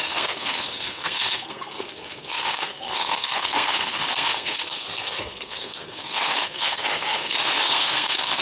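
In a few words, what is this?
plastic bag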